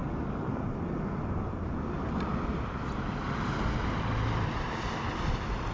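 Motorboat running at speed: a steady rush of outboard engine, wind and water.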